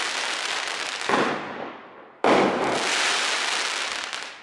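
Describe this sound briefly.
Shogun Sizzler 16-shot 500 gram firework cake firing shot after shot, more than a dozen in all. Each shot starts with a sharp pop.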